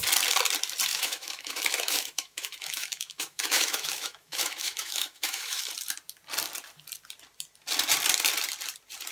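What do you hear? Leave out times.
Baking parchment paper crinkling and rustling in irregular bursts as hands fold and press it around a joint of meat to wrap it into a parcel.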